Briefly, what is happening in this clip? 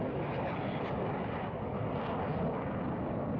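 Jet engines of Blue Angels F/A-18 Hornets (General Electric F404 turbofans) passing overhead: a steady, loud jet-engine noise.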